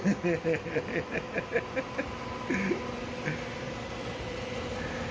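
A man laughing in quick pulses for about two and a half seconds, with one more short laugh about two and a half seconds in, over the steady hum of a robot vacuum cleaner running.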